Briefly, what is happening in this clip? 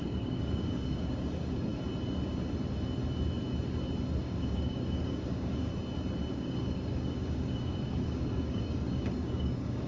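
Cabin noise of an Embraer ERJ145 regional jet in flight: a steady low rumble from its rear-mounted turbofan engines and the airflow.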